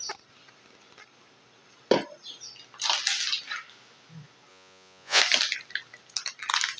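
A clear plastic zip-top bag being handled and crinkled in several short bursts, with a sharp click about two seconds in and a dull knock near the end.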